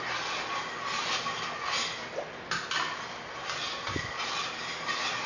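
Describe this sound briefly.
Long metal spoon stirring a thick cooked cornstarch mixture in a stainless steel pot, scraping and clinking against the pot's sides and bottom in an irregular rhythm.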